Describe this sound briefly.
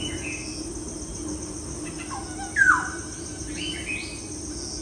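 Birds calling over a steady, high-pitched insect drone like crickets.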